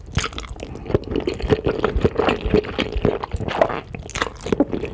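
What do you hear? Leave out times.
Close-miked slurping and chewing of black bean sauce noodles (jjajangmyeon): a dense, continuous stream of wet, sticky smacks and clicks.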